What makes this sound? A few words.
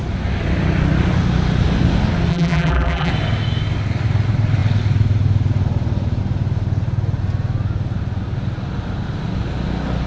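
engine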